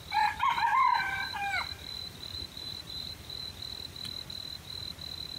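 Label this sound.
rooster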